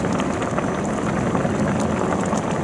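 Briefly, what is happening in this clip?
A pan of fish in a creamy sauce simmering: steady bubbling with many small pops.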